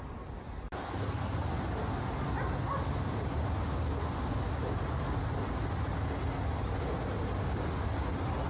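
Garden lawn sprinkler spraying water: a steady hiss over a low rumble, which starts abruptly about half a second in. A few short bird chirps sound over it.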